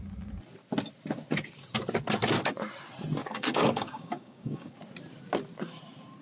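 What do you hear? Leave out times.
A camper's entry door being unlatched, opened and stepped through.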